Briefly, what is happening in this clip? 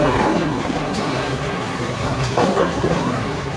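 Bowling-centre din.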